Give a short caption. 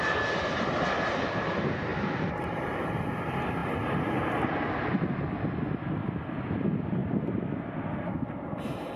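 Boeing 737-8 MAX's CFM LEAP-1B turbofans at takeoff thrust: a steady fan whine over a rumbling jet roar.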